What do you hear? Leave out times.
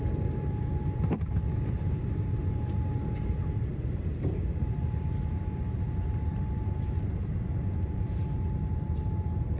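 Cabin sound of a Boeing 787-8's GE GEnx engines at takeoff thrust through liftoff and initial climb: a steady deep roar with a constant whine over it, easing slightly as the aircraft climbs.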